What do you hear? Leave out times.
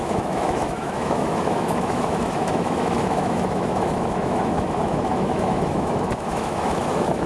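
Steady engine and road rumble of a moving car, heard from inside the cabin.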